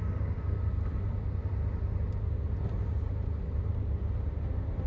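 Steady low rumble of road and engine noise inside the cabin of a Daihatsu Terios automatic cruising on a highway.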